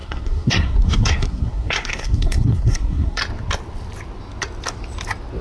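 Steel socket clinking and scraping against the wheel bolts of an alloy wheel as gloved hands fit it and turn it: a string of irregular sharp metallic clicks over a low rumble.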